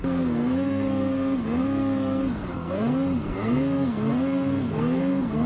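Snowmobile engine under throttle, coming in abruptly just after the start, its pitch repeatedly dipping and climbing again about once a second, the dips quicker toward the end, as the throttle is worked on and off.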